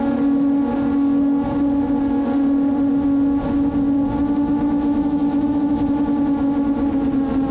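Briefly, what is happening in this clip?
FPV drone's electric motors and propellers whining at a steady pitch that wavers slightly, with wind noise rushing over the onboard camera's microphone.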